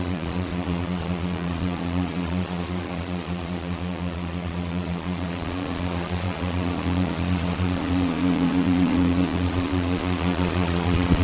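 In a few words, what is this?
hum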